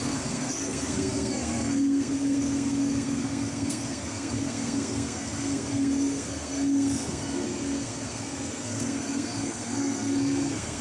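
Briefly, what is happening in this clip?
Steady drone of a ship's engine-room machinery, with a low hum that swells and fades unevenly.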